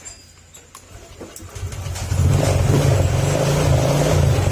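Honda Click 125 scooter's single-cylinder engine, running on a borrowed battery because its own is flat, comes up to speed about two seconds in and then runs loud and revved.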